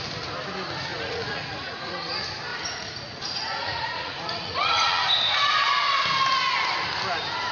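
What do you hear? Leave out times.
Indoor volleyball play in a gym: sharp hits of the ball, sneakers squeaking on the hardwood court, and players' and spectators' voices calling out in the echoing hall.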